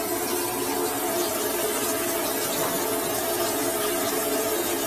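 Water running steadily into a drain to test it after the blockage was cleared, over a low steady hum.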